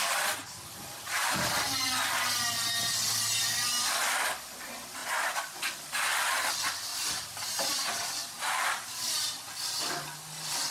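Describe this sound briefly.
A notched trowel scrapes and combs tile mortar across a concrete floor in repeated strokes.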